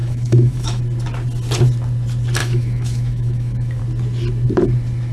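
A few light clicks and taps of a marker and card packs being handled on a tabletop, spaced a second or so apart, over a steady low hum.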